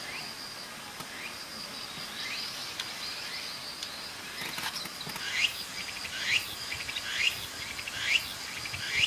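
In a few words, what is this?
bird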